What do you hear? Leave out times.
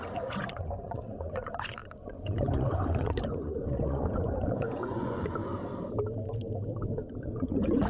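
Scuba diver breathing through a regulator underwater: a short hiss on each inhale a few times, and between them the gurgling, crackling rumble of exhaled bubbles.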